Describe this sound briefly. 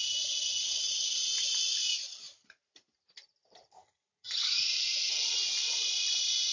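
Small toy remote-control helicopter's electric rotor motors whirring with a high-pitched whine.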